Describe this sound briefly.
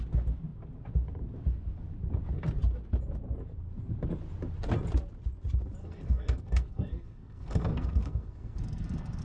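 Wind and sea noise on an action camera aboard an offshore fishing boat.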